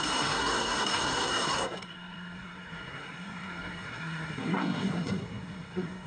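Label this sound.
outboard motor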